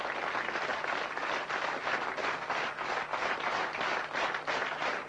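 Theatre audience applauding a performer. Many hands clap together, and the claps grow more distinct and regular toward the end.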